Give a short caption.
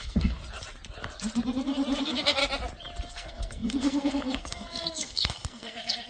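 Goats bleating: three long, wavering calls in the first three quarters.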